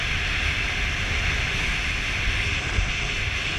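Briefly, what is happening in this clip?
Wind rushing over an action camera's microphone at high skiing speed, with the hiss of skis running on hard-packed snow.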